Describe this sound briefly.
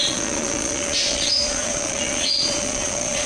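Small garden songbirds chirping.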